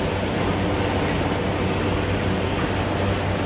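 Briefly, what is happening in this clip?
Loud, steady din of heavy sugar-mill machinery with a deep, constant hum and a few faint clicks.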